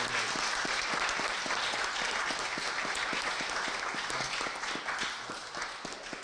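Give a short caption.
Audience and panel applauding: many hands clapping together, gradually fading away.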